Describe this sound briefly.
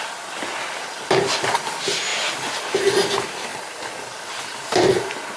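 Handling noise from the subwoofer teardown: a few separate knocks and light clatters as tools and the speaker cabinet are handled.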